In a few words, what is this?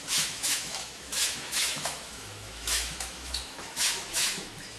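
clicks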